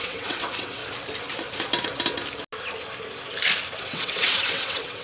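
Plastic-gloved hands working soaked sticky rice in an aluminium basin: a steady wet crackle and rustle of grains, broken off briefly a little past halfway, followed by one sharp knock.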